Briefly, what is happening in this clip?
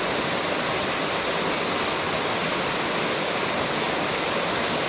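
Shallow rainforest creek rushing steadily over small rapids and rocks: an even, continuous water noise.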